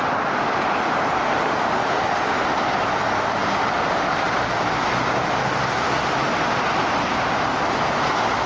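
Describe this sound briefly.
Steady road traffic noise, an even rush of passing vehicles with no single event standing out.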